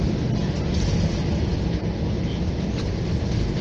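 Steady low rumble inside a jet airliner's cabin as the plane taxis after landing: engine noise and the wheels rolling over the taxiway.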